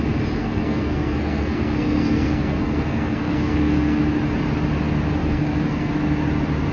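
Train of stainless-steel sleeping carriages moving slowly past the platform: a steady low rumble with one steady hum in it.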